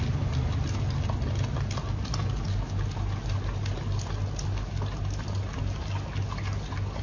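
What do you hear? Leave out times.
Two husky dogs, an adult and a puppy, licking an ice cream cone: faint, quick wet lapping clicks.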